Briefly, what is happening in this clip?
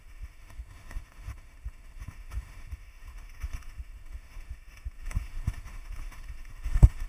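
Mountain bike rolling down a loose rocky trail: a continuous low rumble and rattle of tyres and frame over the stones.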